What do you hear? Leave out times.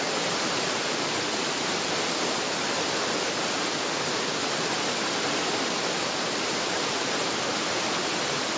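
Small waterfalls and cascades on a rocky creek, white water rushing steadily over the ledges in a loud, even hiss.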